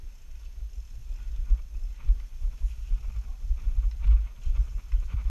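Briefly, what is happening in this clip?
Strida folding bike rolling down a bumpy dirt singletrack: a steady low rumble with uneven knocks and rattles as it jolts over ruts.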